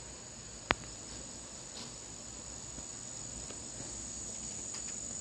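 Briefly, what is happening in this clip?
Steady high-pitched chirring of insects.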